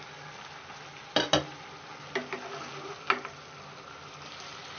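Hilsa fish heads and tails sizzling in a mustard-oil masala in a wok, a steady frying hiss. A spatula stirs through the pan with a few knocks against it, the loudest about one and a half seconds in.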